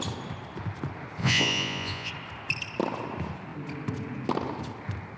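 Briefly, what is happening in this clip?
Tennis rallies on an indoor hard court.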